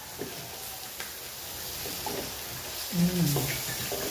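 Pork belly slices sizzling steadily on an electric tabletop grill plate, with a few light clicks of metal tongs turning the meat.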